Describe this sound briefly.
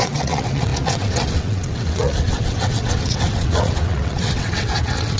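Fillet knife slicing and scraping along a halibut's bones.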